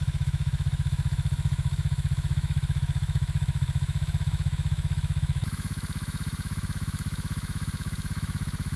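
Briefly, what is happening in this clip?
Beta Alp 200's single-cylinder four-stroke engine idling steadily.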